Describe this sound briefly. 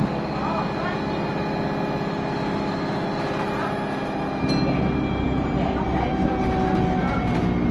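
Alexander Dennis Enviro200 single-deck bus heard from inside the saloon, its diesel engine driven hard with a steady drone.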